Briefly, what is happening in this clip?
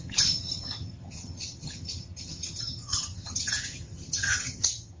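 A child eating close to the microphone: chewing and smacking on a mouthful of rice.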